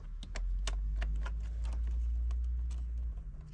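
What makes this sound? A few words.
socket wrench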